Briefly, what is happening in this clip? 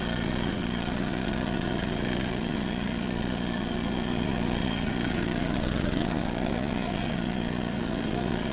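Minitractor engine running steadily under way, its note holding even throughout.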